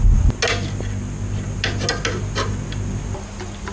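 A loud low rumble stops about half a second in. Light metallic clicks and taps follow as copper tubing is handled, a few scattered knocks with a brief ring, over a faint steady low hum.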